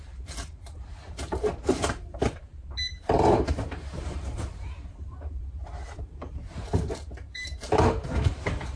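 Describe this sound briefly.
Irregular clicking and tapping of laptop keys, in short clusters, with a few louder knocks.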